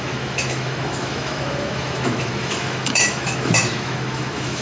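A metal serving spoon and a stainless steel pot clinking against each other and the plates as rice is served, a few light clinks with two louder ones about three seconds in, over a steady low hum.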